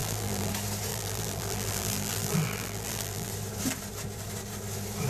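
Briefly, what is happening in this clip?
Plastic-gloved hands pressing and smoothing resin-wet fiberglass cloth, an irregular crinkling and rustling, over a steady low hum.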